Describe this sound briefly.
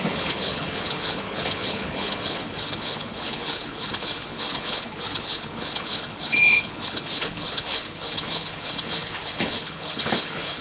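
Stuart beam engine model running on compressed air, a steady, soft mechanical running with light repeating clicks.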